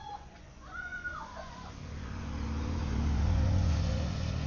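A motorcycle engine passing close by, growing louder to a peak about three and a half seconds in and then fading, as a bucket of water is splashed at it. Voices are heard near the start.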